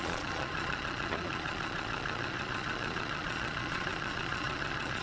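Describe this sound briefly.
A steady mechanical drone with a hiss, unchanging throughout.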